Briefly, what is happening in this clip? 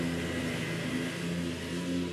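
Scag Cheetah zero-turn riding mower running steadily at mowing speed, its engine and cutting deck blades working through the grass.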